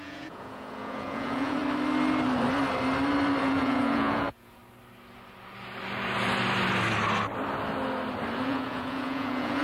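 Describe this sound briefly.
Two motorcycles racing off from a standing start, their engines revving hard, with the pitch climbing and dropping again and again through the gears. Several louder, rushing surges come in along the way.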